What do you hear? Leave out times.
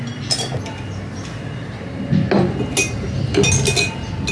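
A glass vase and other small objects being handled and set down on a tabletop.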